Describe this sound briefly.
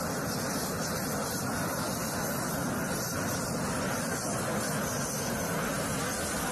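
Long-handled gas torch burning steadily and loudly, its flame held against the edges of a newly laid tarmac patch to heat and seal the joint.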